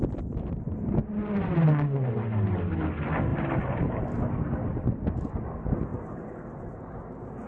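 Propeller-driven race plane flying past at speed. Its engine note comes in a second or so in, peaks, then falls steadily in pitch as it goes away.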